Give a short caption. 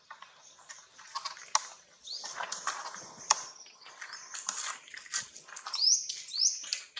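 Birds chirping: short, high chirps, several of them in quick runs of four or five, with scattered faint clicks.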